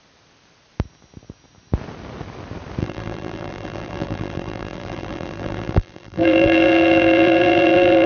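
Old film soundtrack: a click and a brief high tone about a second in, then hiss and crackle, then a pop. About six seconds in, a loud, steady multi-note horn chord begins and holds.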